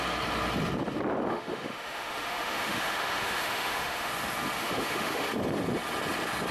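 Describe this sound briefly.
Ford F750 digger derrick truck's engine running steadily to drive the boom hydraulics while the derrick boom is lowered from upright. The engine note changes several times.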